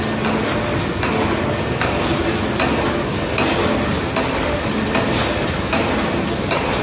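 Non-woven bed sheet folding and cutting machine running: a steady mechanical rattle over a faint hum, with irregular sharp ticks and clicks.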